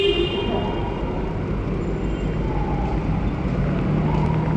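Vehicle traffic in an enclosed concrete car park, engine noise echoing steadily, with a short car-horn toot just at the start.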